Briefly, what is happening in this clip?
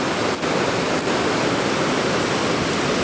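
Large whitewater river rapid rushing with a steady, unbroken sound of fast-flowing water.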